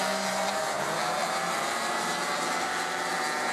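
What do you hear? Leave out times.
Several motocross bikes racing together, their engines running hard at once, with the pitches of the different engines shifting against each other.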